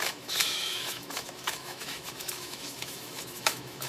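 Tarot cards being handled: a brief sliding rustle of cards about half a second in, with a few light taps and clicks.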